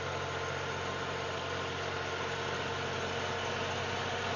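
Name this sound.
tractor engine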